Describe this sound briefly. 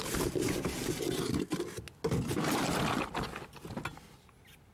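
Aluminium heat sinks and other mixed metal scrap being sorted by hand.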